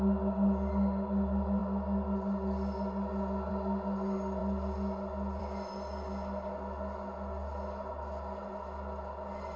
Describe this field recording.
metal pedestrian bridge from tram to metro station, above the motorway, (Sony PCM D50, DIY contact mics)